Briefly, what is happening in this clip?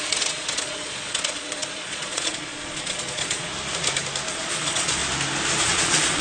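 N-gauge model train running on the layout's track.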